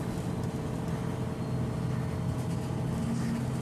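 MAN NG313 articulated bus's D2866 LUH turbocharged, horizontally mounted inline-six diesel running steadily under way, heard from inside the passenger cabin.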